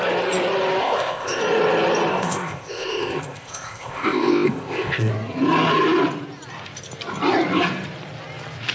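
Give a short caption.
A bear roaring and growling in repeated outbursts over the voices of a crowd.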